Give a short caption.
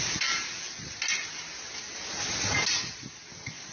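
Truck tyre being pried off its steel wheel rim with a long tyre bar.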